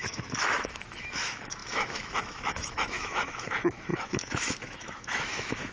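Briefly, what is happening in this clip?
Parson Russell Terrier whining and snuffling, excited at a hidden critter, among soft rustles.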